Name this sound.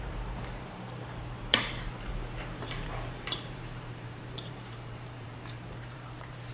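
cutlery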